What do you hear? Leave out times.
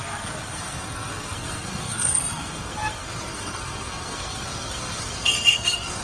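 Traffic noise from a jam of trucks and cars: a steady low engine rumble, broken by vehicle horns honking.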